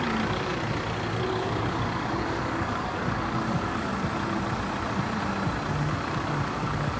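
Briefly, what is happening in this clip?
Zillertal Railway narrow-gauge steam train working away, the locomotive's exhaust fading as it draws off, with road traffic passing close by.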